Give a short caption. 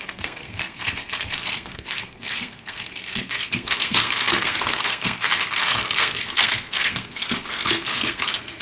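Hands pressing and stretching a soft, buttery, oiled dough out across a baking tray, making many small sticky crackles.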